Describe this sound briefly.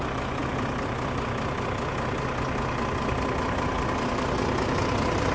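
Caterpillar 3306 inline-six diesel idling steadily.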